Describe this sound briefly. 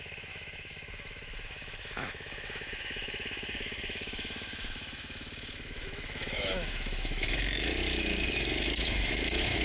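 Small 5–6 hp go-kart engine running as the kart is driven.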